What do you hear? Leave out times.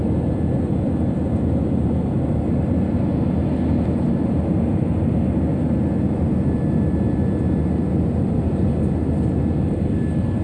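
Steady jet engine and airflow noise inside the cabin of a Wizz Air Airbus A320-family airliner during its climb after takeoff: a dense, unchanging low rumble with a faint thin whine above it that comes and goes.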